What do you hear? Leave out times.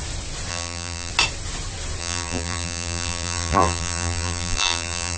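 Hands rolling soft mawa dough on a ceramic plate: a handful of sharp, spaced-out clicks as the hand knocks against the plate, over a faint steady background.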